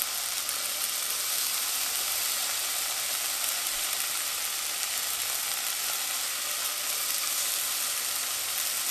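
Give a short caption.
Bacon sizzling as it fries in a hot enamelled pot, a steady crackling hiss.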